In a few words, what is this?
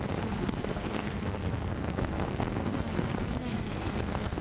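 drone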